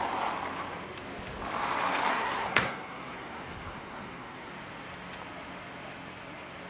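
A sliding door rolling along its track in two pushes, then a single sharp knock about two and a half seconds in; after that only a faint steady hiss.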